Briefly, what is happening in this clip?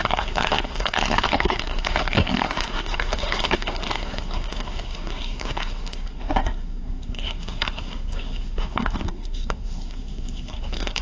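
Blocks of reformed gym chalk crunching and crumbling as fingers press and break them into powder.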